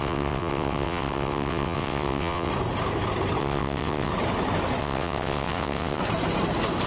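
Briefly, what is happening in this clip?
Class 50 diesel locomotive running slowly past with its train.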